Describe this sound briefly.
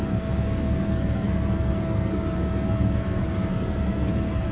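Cabin noise of a Boeing 787 in the climb after takeoff: the General Electric GEnx turbofan engines and the rushing airflow make a steady, even drone, with a constant whine running through it.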